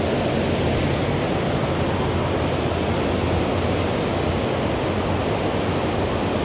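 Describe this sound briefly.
Water pouring over a dam spillway: a steady, even rush of falling water.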